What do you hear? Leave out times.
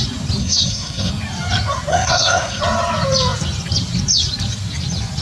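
Small birds chirping all through, with many quick, short high chirps over a steady low outdoor rumble.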